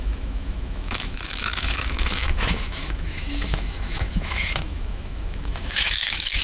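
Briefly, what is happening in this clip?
Orange masking tape being peeled off the edges of watercolour paper in about six separate pulls.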